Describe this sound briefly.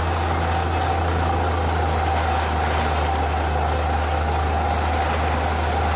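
Truck-mounted borewell drilling rig running under load while drilling, its engine and compressor giving a loud, steady low drone.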